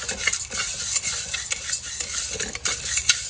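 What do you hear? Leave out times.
Wooden spatula stirring split moong dal as it dry-roasts in a metal pressure cooker: a steady scratchy rattle of dry lentils scraped around the pan's base.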